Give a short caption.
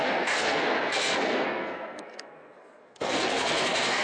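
Heavy gunfire in bursts with long echoing tails.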